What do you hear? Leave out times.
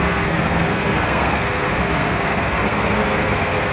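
Steady hiss and low hum of room tone, with a wall-mounted split air conditioner running; no other event stands out.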